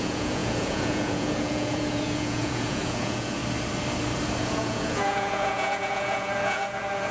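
ShopBot CNC router running its spindle with the dust collector drawing through the hose while it joints the edge of a wood slab: a steady loud hiss. About four and a half seconds in it changes to a whine with several steady pitches over the hiss.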